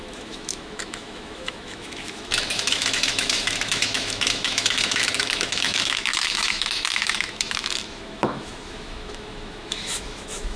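Masking tape crinkling and tearing as it is pulled and pressed down over a speedometer face, a dense crackling that grows louder for several seconds and stops. Then a single sharp, ringing click.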